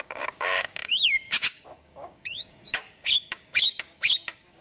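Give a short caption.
Javan myna singing: a fast run of sharp clicks mixed with whistled notes that glide up and down, broken by harsh chattering bursts. A steady high hiss runs underneath.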